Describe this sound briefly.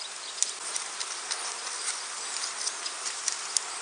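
Honeybees from a wild comb buzzing steadily as the comb's branch is handled and cut.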